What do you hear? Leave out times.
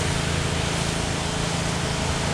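Road traffic noise with a steady low hum.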